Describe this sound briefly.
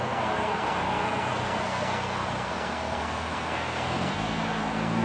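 Norfolk Southern diesel locomotive engine running as the locomotive approaches.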